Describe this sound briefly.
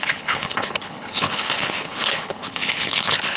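Stickers being peeled off a glossy sticker sheet, with the sheet's backing paper crinkling as it bends; irregular rasping peels and sharp crackling clicks, some louder than others.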